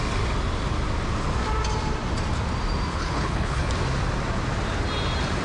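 Steady city road traffic noise from passing vehicles' engines, a continuous low rumble with no single standout event.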